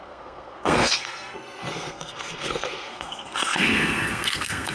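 A single sharp report about a second in from a .25 FAC-rated Brocock Sniper pre-charged pneumatic air rifle firing a pellet at a fox. Near the end come a few quick metallic clicks as the rifle's action is cycled to chamber another pellet.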